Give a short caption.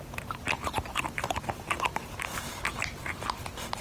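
A nail polish bottle's black brush cap being pumped up and down in the bottle neck, giving rapid runs of close-up clicks.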